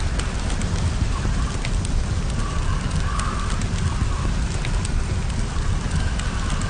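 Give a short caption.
Wood fire crackling.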